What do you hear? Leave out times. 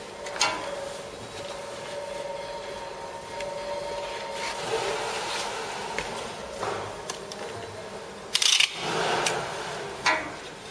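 Paper and cardboard cores being handled by hand on a paper slitter-rewinder's rewind shaft: rubbing and scraping of paper, with scattered sharp clicks and knocks.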